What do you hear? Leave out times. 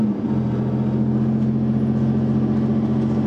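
A single-deck bus's engine and automatic gearbox heard from inside the saloon, pulling hard with a steady two-note drone.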